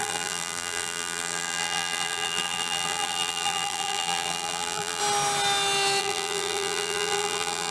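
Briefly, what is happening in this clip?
A router mounted in a Bosch router table runs at full speed while a pine board is fed past the bit. It makes a steady high whine over cutting noise, and the pitch sags a little as the bit takes the cut.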